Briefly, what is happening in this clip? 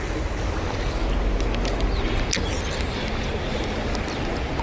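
Steady rush of high water running through a nearly wide-open dam.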